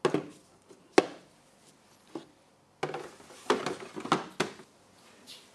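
Hard plastic clicks and knocks from handling the dehumidifier's clear water tank and its lid and handle: a sharp knock about a second in, a lighter one a little later, then a cluster of knocks in the second half.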